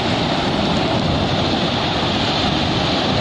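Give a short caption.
Ocean surf: small waves breaking and washing up over the sand at the water's edge.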